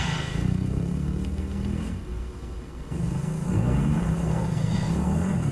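A small vehicle's engine running and revving up and down, broken by a short gap partway through.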